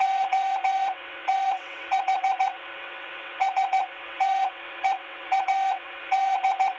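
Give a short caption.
Morse code (CW) practice sent at about 12 words per minute over a 2-meter FM amateur repeater and heard through a handheld transceiver's speaker: a single steady beep keyed into dots and dashes, over a faint constant hum and hiss.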